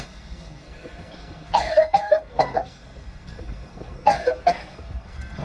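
A person coughing in two short bouts, one about two seconds in and another a little past four seconds, over a low background hum.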